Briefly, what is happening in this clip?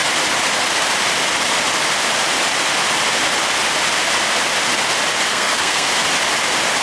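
Large waterfall plunging into a rocky river with white-water rapids below: a steady, unbroken rush of falling and churning water.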